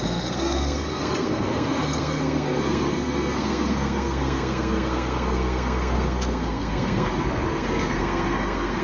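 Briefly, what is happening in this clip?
Diesel engine of an asphalt paver running steadily as the machine moves under its own power.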